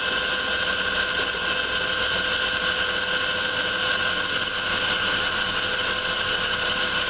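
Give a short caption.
Milling machine spindle running a 3-flute carbide end mill as it skims the faces of nuts held in the vise, the table moving under power feed: a loud, steady whine.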